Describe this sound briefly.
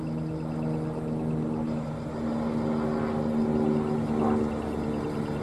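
Heavy diesel truck engine fitted with a split exhaust manifold (mani-wari) and twin mufflers, pulling slowly toward the camera with a steady, low droning exhaust note.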